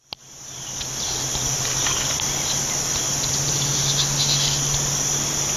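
Steady, high-pitched insect chorus that starts abruptly a moment in, with one sharp click about two seconds later.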